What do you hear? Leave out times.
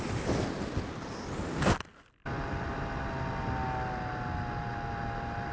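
Wind rushing over the onboard camera microphone of a low-flying RC flying wing.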